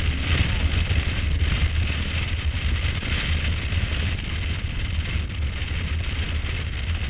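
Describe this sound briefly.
Kawasaki Versys 1000 motorcycle riding at speed on a dirt road: a steady mix of engine and tyre noise with heavy wind rush on the microphone.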